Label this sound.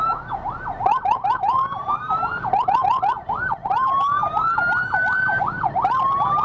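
ambulance siren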